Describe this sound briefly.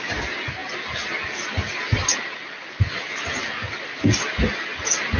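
Sneakered feet landing in quick agility-ladder footwork on a carpeted floor.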